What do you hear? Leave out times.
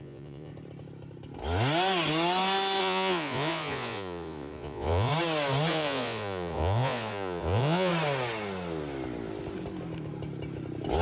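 Husqvarna 395XP two-stroke chainsaw idling.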